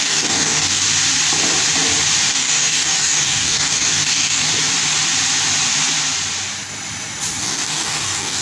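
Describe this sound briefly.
Chopped greens sizzling as they fry in oil in a non-stick pot, stirred and scraped with a spatula, cooking off their water.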